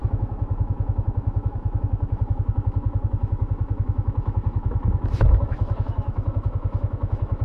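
Yamaha Sniper 150's single-cylinder four-stroke engine running at low revs as the motorcycle rolls slowly, its exhaust pulsing evenly. A single sharp knock comes about five seconds in.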